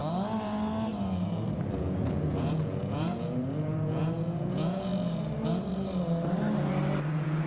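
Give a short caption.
Rallycross cars' engines revving hard on the track, the pitch climbing and dropping again and again through gear changes as cars pass, with more than one engine heard at once.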